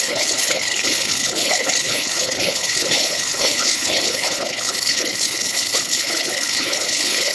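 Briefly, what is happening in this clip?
Aquarium water running and bubbling, the steady noise of the tank's filtration.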